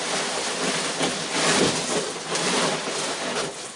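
Rustling and crinkling of a roll of foil-faced bubble insulation and its plastic wrapping being handled, with a dull thump a little over one and a half seconds in.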